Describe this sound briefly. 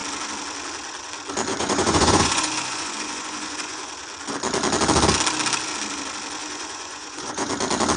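Model hit-and-miss engine running.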